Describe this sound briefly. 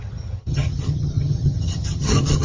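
Limes being cut and juiced with a hand-held citrus press: scattered crunches, squishes and some dripping.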